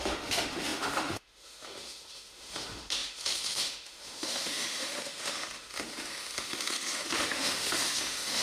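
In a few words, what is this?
windscreen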